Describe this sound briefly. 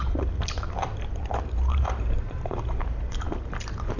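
Close-miked biting and chewing of mutton paya (goat trotter curry) eaten by hand, a run of irregular sharp clicks and crunches from mouth and bone. A low steady hum lies underneath.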